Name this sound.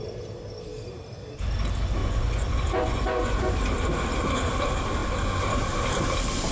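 locomotive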